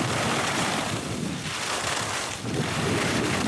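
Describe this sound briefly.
Skis scraping and hissing over hard, grainy snow on a downhill run, with wind on the phone's microphone.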